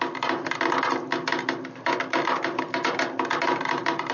A sound of water drops in a drainpipe from melting snow, recorded with Sony PCM D100.